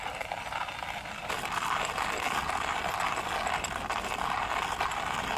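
Hand coffee grinder being cranked, its burrs crunching coffee beans in a fast, continuous grating; it gets louder about one and a half seconds in.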